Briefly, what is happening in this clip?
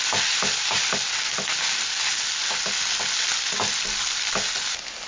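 Rice and vegetables sizzling in a hot nonstick frying pan while being stirred with a silicone spatula, which clicks and taps against the pan.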